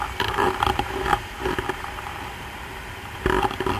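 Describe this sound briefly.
Airflow rushing over an action camera's microphone in flight.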